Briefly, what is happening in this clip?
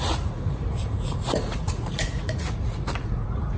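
Hand tools being handled on a bicycle steerer tube: a few sharp metal clicks and clinks.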